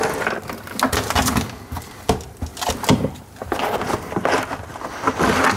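Crushed dry ice slush poured from a small plastic cooler onto the foil-faced Dynamat sound deadener of a car floor pan: a faint rustle of granules landing and sliding, with scattered sharp ticks and light knocks.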